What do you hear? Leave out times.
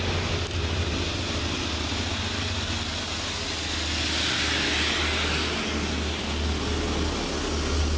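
Windhoff multi-purpose vehicles working as a rail head treatment train, running through on diesel power with a steady low engine rumble.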